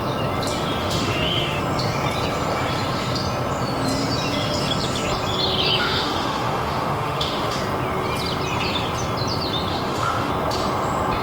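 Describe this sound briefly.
Woodland ambience: many small birds chirping and twittering over a steady background hiss.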